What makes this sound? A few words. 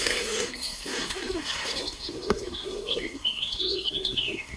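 birds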